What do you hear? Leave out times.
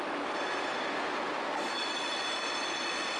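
Ouigo double-deck TGV train moving along a station track, wheels squealing in repeated high screeches over a steady rail rumble.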